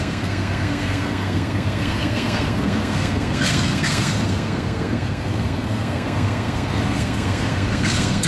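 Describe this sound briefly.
Double-stack intermodal freight train's well cars rolling past: a steady rumble of wheels and cars, with wheels clicking and clanking over the track now and then.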